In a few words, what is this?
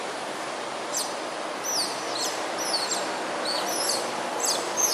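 animal chirps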